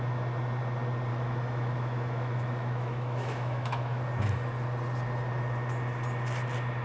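Steady whir of a workbench fan with a low hum under it. A few light ticks and a soft bump come about three and a half to four and a half seconds in.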